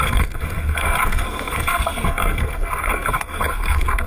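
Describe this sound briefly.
Underwater sound heard through a camera housing: a scuba diver's regulator breathing, with rumbling, gurgling bubbles on each exhale and short louder surges here and there.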